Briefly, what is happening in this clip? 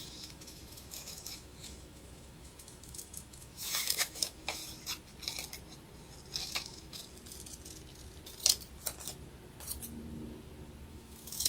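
Scissors snipping through a paper label: a series of quiet, short snips spaced irregularly, with pauses between cuts.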